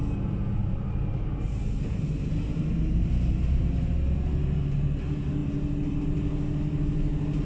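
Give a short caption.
Engine of a VDL double-decker bus with a Wright Pulsar Gemini body, running with a blown exhaust, heard from the upper deck as the bus drives. The engine note rises and falls several times.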